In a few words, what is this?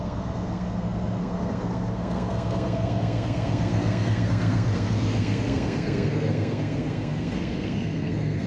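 diesel locomotive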